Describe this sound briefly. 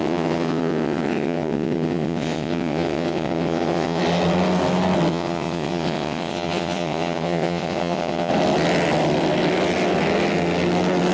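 Several 150 cc racing kart engines running together at high revs, their overlapping pitches rising and falling as the karts accelerate out of and lift into the corners.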